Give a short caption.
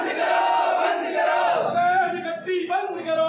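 A crowd of men chanting loudly in unison, phrase after phrase.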